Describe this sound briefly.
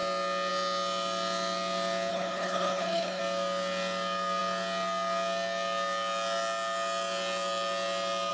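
Federal Signal Thunderbolt 1003 rotating outdoor warning siren sounding its steady Alert tone, loud and held at one pitch while the horn turns.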